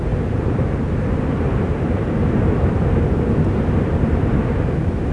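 Steady low rumbling roar of the erupting Fagradalsfjall volcano, its crater full of churning lava.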